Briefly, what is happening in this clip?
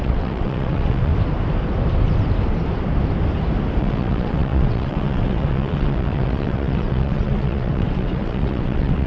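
Steady rushing rumble of wind buffeting a head-mounted action camera's microphone on a moving bicycle.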